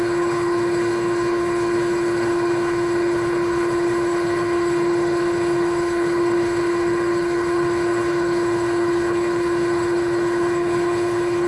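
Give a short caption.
Brushless electric motor (Turnigy Aerodrive SK3 35/36 1400kv) and three-blade 9x6 propeller of a SkyWalker model plane at steady cruise throttle, picked up by the camera on board: one constant droning hum with rushing air beneath it.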